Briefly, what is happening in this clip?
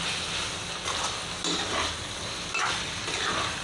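Mutton pieces sizzling in a frying pan as a spatula stirs them.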